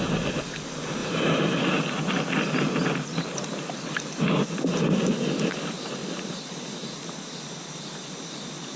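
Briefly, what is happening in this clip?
Spinning reel being cranked as a small smallmouth bass is reeled in, with uneven clicking and rustling.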